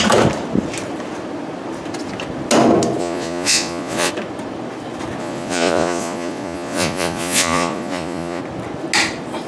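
Sharp clunks and clatter of a Whirlpool Cabrio top-loading washer's plastic tub parts and suspension-rod mount being handled with hands and pliers during a suspension rod replacement. There are about five separate knocks, the loudest about three seconds in.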